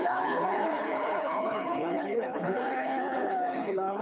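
Crowd chatter: many people talking and calling out at once, their voices overlapping without a break.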